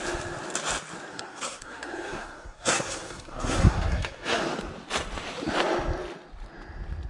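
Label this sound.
footsteps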